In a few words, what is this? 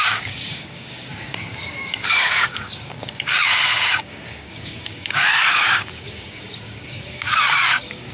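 RC truck motor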